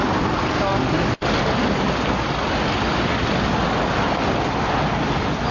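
Steady rush of road traffic at a busy intersection, broken by a brief dropout about a second in.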